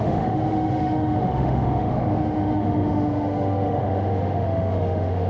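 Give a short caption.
Caterpillar C9 diesel and ZF automatic transmission of an articulated transit bus heard from on board, pulling away and climbing in pitch.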